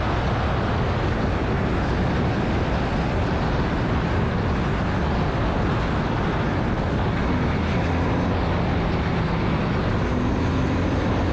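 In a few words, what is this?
race car engine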